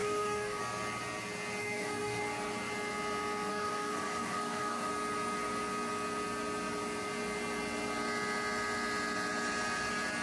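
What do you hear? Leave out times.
DMS CNC router's spindle running and milling white foam: a steady whine over the hiss of the cut.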